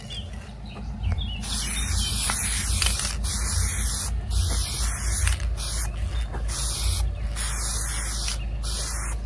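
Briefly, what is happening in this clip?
Aerosol spray-paint can spraying in many short bursts with brief pauses between them, as paint is laid on a wall.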